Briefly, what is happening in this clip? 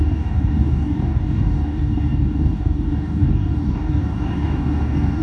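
Boeing 737 passenger cabin noise during the climb after take-off: a steady roar of the jet engines and rushing air, with faint steady engine whine tones above it.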